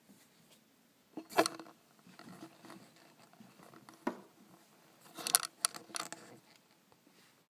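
Close handling noise of a USB cable and small camera: bursts of rattling and scraping, with one sharp click about four seconds in as the cable's plug is pushed into the TV's port, then a few more rattles and clicks.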